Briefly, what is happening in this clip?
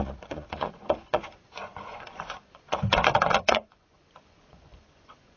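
Irregular muffled knocks and clicks picked up underwater through a camera housing fixed to a submerged crab trap, as the trap and its rope shift.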